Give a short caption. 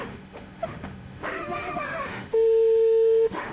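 Telephone ringback tone heard over the phone line.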